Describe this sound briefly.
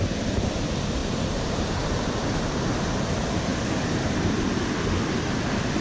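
Sea surf: waves breaking and foam washing up the sandy beach in a steady, even rush.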